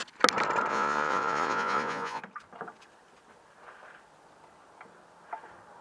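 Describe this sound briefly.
Seagull two-stroke outboard motor being pull-started: a few sharp clicks and knocks.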